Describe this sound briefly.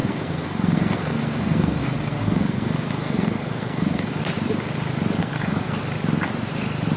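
Maine coon mother cat purring steadily while nursing her kittens, a low purr that swells and fades with each breath.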